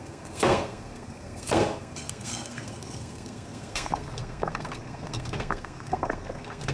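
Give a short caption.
Cleaver chopping an onion on a wooden cutting board.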